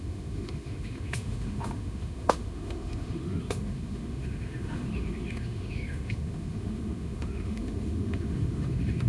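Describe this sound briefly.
A few sharp taps.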